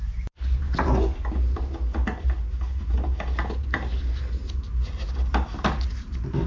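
Scattered clicks and rubbing of plastic as a gloved hand handles the oil filler cap in a Corvette engine bay, starting about a second in, over a steady low hum.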